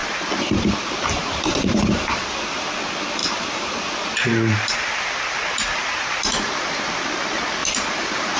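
Scattered sharp clicks of a computer mouse and keyboard, with a quick cluster of them about one and a half seconds in. A short low hummed 'mm' from a person comes about four and a half seconds in.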